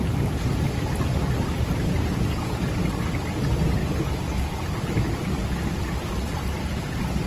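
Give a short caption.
Steady rain falling with low rolling thunder.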